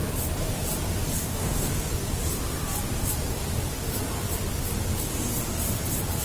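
Eyebrow pencil drawn across the eyebrow in short, light strokes: a soft, repeated scratching over a steady hiss.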